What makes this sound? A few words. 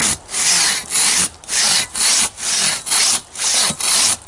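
hand saw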